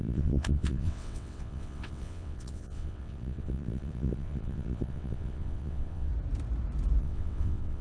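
A car driving, a steady low road and engine rumble, with a couple of sharp clicks about half a second in.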